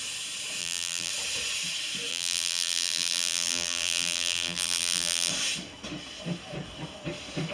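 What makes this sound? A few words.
steam train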